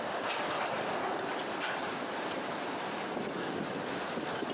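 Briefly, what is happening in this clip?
Loaded freight train's wagons rolling past close by: a steady clatter of steel wheels on the rails with clickety-clack over the rail joints.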